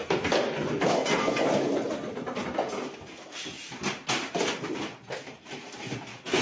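A plastic bag crackling and rustling, with repeated knocks and thumps, as a cat wearing the bag scrambles over furniture.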